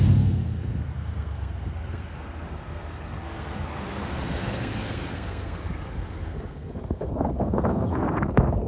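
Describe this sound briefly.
A Chevrolet S10 pickup and a Jeep Cherokee accelerating hard from a standing start in a drag race.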